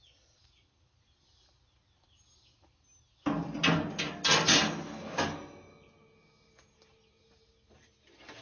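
Metal cooking grate set down into a steel smoker cook chamber: a sudden clatter of metal-on-metal clanks for about two seconds, starting about three and a half seconds in and leaving a ringing tone, then a short scrape near the end. Birds chirp faintly in the background.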